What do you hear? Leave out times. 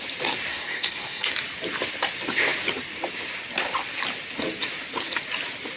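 Fingers squeezing and stirring water-soaked rice (basi pakhala) in a steel bowl: soft wet squelches and small clicks against the metal.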